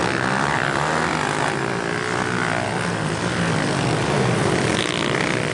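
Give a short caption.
Several small four-stroke pit bike engines racing together, their pitches overlapping and rising and falling as the riders rev up and back off through the jumps and corners.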